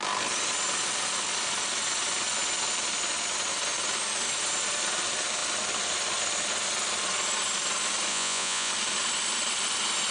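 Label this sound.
electric drill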